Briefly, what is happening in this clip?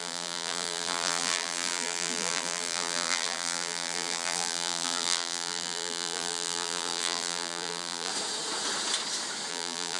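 Automatic wire mesh welding machine running: a steady hiss with irregular clicks and knocks from its welding heads and wire feed as it welds cross wires onto the line wires.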